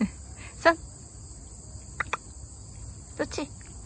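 Steady, high-pitched drone of insects singing outdoors, with several short voice-like sounds breaking in.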